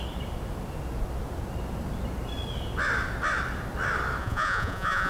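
A crow cawing about six times in a row, roughly half a second apart, starting a little past two and a half seconds in. Before that, a couple of brief high whistled bird notes.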